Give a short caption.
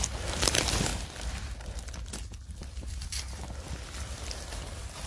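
Rustling and crackling of dry material, uneven in loudness.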